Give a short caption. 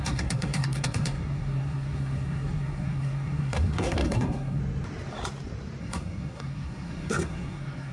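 Gas pump fuelling a car.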